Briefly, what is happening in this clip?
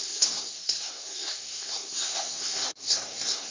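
Crumbled chhena and masala frying in oil in a kadai, sizzling steadily, while a steel spatula stirs and scrapes against the pan.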